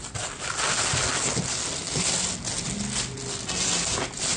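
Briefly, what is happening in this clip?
Plastic wrap crinkling and packing foam rubbing as the wrapped solar panel and light fixture are lifted out of a cardboard box, a dense irregular rustle with scattered sharper crackles.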